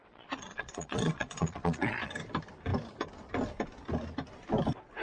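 Irregular ratchet-like clicking and clattering of sailboat deck hardware being worked, a rapid run of sharp clicks starting about half a second in and going on until near the end.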